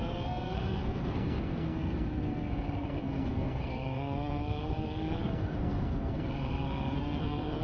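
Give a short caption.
IAME X30 125cc two-stroke kart engine at racing speed, heard onboard.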